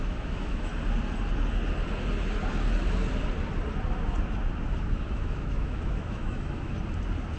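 Steady city street ambience: an even, low rumble of distant traffic.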